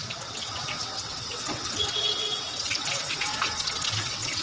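Bread cubes deep-frying in hot oil: a steady sizzle with small scattered crackles.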